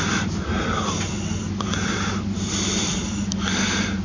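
A person breathing close to the microphone: faint, regular breaths about once a second, over a faint steady low hum.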